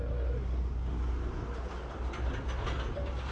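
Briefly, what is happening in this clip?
A heavy vehicle engine idling with a strong low rumble. After a cut, a long run of regular sharp metallic clicks and rattles from a worker freeing the lashing at the crane's wheel, typical of a chain binder's ratchet being worked loose.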